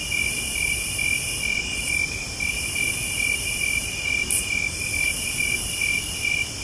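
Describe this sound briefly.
Insects chirping in chorus: a steady fast trill.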